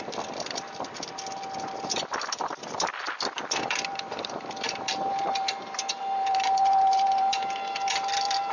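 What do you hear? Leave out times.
Bolts and a 13 mm wrench clinking and clicking against metal, many irregular small knocks, as a chute door is bolted onto a mower deck.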